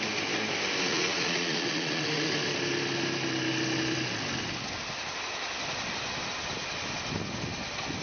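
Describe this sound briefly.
Mosquito Air ultralight helicopter's two-stroke engine and rotor running steadily in a low hover.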